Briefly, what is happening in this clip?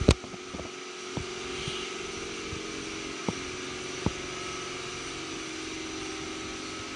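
Nakamura-Tome WY-100 CNC lathe powered up and idling, a steady machine hum.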